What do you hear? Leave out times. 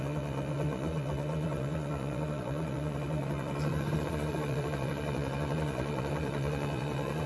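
Electric line winder's motor running with a steady hum as it spins a Redington Run fly reel's spool, winding backing line onto it.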